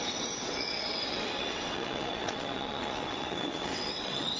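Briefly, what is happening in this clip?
Suburban electric train running: a dense, steady rumble of steel wheels on the track.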